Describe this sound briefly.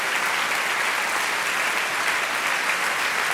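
Large concert-hall audience applauding steadily.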